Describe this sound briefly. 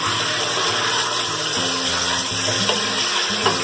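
Chicken pieces sizzling steadily in hot ghee in a steel pot as they are stirred with a wooden spatula, with a few light knocks of the spatula against the pot.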